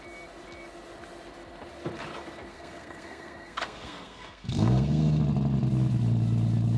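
Toyota 1JZ-GTE inline-six catching on a portable jump starter's boost after its battery went completely dead. A click about three seconds in as everything clicks on, then the engine fires about a second later, dips slightly and settles into a steady idle.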